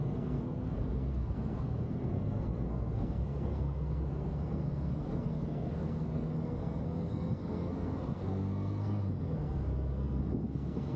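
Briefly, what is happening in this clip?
Motorcycle engine running while riding in city traffic, its pitch rising and falling with the throttle, with the noise of surrounding cars.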